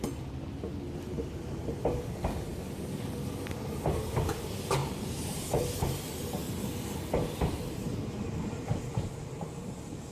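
Nagano Electric Railway 1000 series electric train pulling out and running past at low speed, its wheels clicking over rail joints and points under steady running noise. It grows fainter near the end as it draws away.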